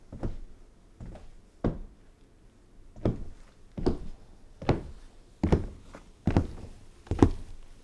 Sound effects > Human sounds and actions
Walking away from and towards the mic wearing heavy steel-toes workboots on a wooden floor. Recorded with a Zoom F3 Field Recorder.